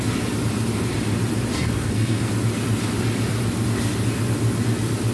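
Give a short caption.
Steady, loud drone of workshop machinery with a strong constant low hum.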